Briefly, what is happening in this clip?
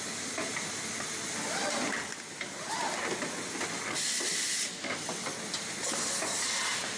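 Automated pneumatic packaging machine running: a steady hiss of compressed air under clicks and clacks of moving parts.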